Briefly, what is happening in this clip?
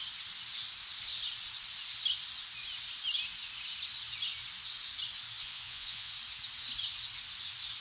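Many small songbirds chirping and singing, a dense run of short, quick high calls overlapping throughout, over a faint low rumble.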